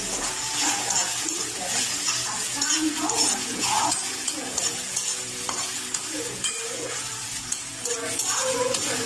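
Metal spoon stirring jungle snails in their shells around an aluminium wok, with frequent clicks and scrapes against the pan over a frying sizzle.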